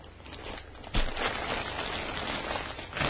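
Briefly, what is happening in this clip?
Plastic mailing bag crinkling and rustling as it is handled and opened, with sharp crackles.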